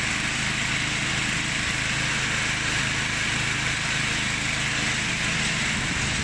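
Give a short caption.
17.5 hp small gasoline engine running steadily, driving a belt-and-pulley drive that spins the auger of a 27-inch Noma snowblower head.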